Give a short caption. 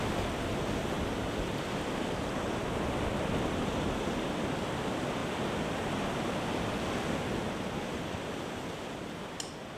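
Ocean surf breaking on a beach.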